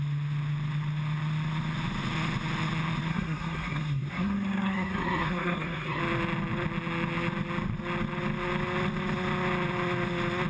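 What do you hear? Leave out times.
The 2008 Suzuki Hayabusa's inline-four engine runs steadily as heard from the bike itself, over a constant rush of noise. The engine note falls and rises a few times as the throttle and revs change through the bends.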